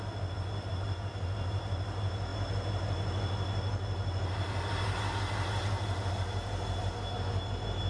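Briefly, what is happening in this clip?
Diesel freight locomotives working in multiple, led by an EMD WDG-4, approach and pass close by. The low engine drone grows steadily louder as they near.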